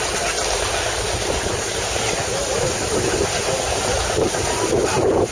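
Steady hiss and low rumble among idling steam traction engines, with wind buffeting the microphone and a few louder gusts near the end.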